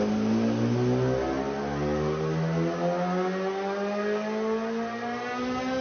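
Modified 2014 BMW S1000RR's inline-four engine, breathing through an Akrapovič full titanium exhaust, running at full throttle on a dynamometer. Its pitch rises smoothly and steadily as it pulls up through the revs in one long run.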